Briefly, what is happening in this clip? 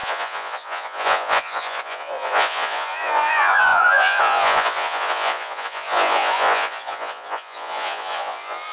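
Footsteps of people walking on a concrete footpath, irregular and close, with outdoor noise and a few short sliding calls or squeals.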